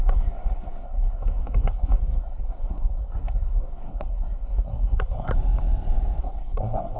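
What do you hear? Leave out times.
Steady wind noise on the microphone and traffic noise while riding a motor scooter through city streets.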